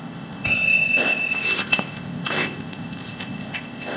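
A single bright ding, one clear held tone, comes in sharply a little over half a second in and dies away about a second later. It sits over soft chewing of a taco.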